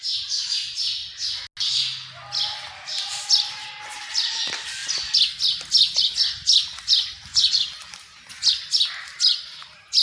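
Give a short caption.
Birds chirping outdoors.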